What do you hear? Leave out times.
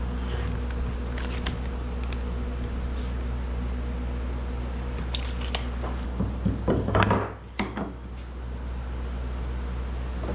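Delta radial arm saw running and crosscutting a wooden board.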